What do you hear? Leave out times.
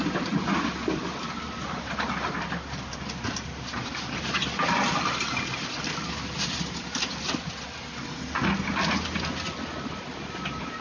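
Hydraulic excavator's diesel engine running steadily while it works a rubble pile.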